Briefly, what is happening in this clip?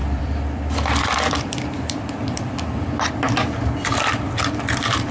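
Hands handling small hard objects and a clear plastic box on a desk: several sharp clicks and knocks.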